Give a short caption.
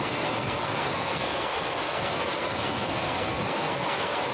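Churning surf water rushing in a steady, even roar of noise, with no pauses or distinct knocks.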